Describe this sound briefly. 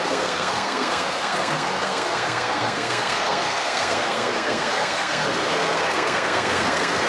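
Vintage 00-scale model trains running on the layout's track.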